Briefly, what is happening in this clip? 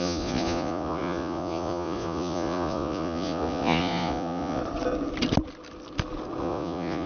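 Mountain bike ridden along a dirt trail, with steady tyre and drivetrain rolling noise.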